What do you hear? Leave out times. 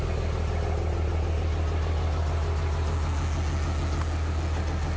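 A 2007 Peterbilt 335 dump truck's diesel engine running at a steady idle.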